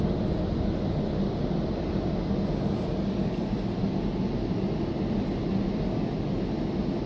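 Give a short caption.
Automatic car wash running with its spinning blue brushes scrubbing along the car's sides, heard from inside the cabin.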